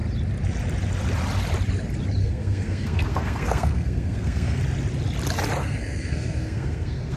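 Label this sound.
lake waves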